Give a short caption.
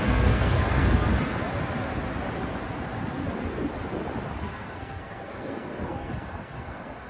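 City street traffic noise, cars passing on the road.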